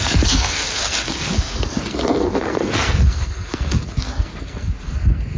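Footsteps through dry leaf litter and brush: an irregular run of rustles and small cracks.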